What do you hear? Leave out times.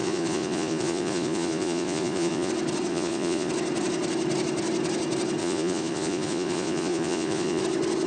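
Class 31 diesel-electric locomotive's English Electric 12SVT V12 diesel engine idling steadily shortly after start-up, with one strong unchanging droning note.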